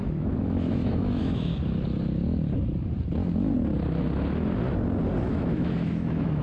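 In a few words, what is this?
dirt bike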